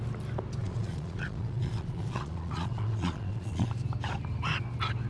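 Young dog panting with its mouth open: short breathy puffs, about two a second, starting about a second in, over a steady low hum.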